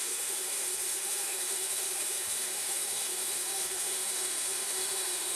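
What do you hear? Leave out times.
Horizontal band sawmill running with its blade cutting through a log: a steady motor hum under a high hiss.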